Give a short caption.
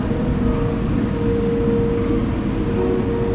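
Steady low rumble and hum of a building's air-conditioning, with a constant tone running through it.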